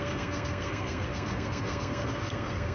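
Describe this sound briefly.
Gray micro-mesh sanding pad rubbed by hand over a tobacco pipe stem, a faint steady scratchy rubbing with a few light clicks. A steady faint hum runs underneath.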